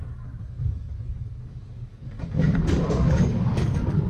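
Bowling-alley pinsetter machinery running on neighbouring lanes: a steady low rumble, with a louder rattling clatter starting about two seconds in and easing off near the end.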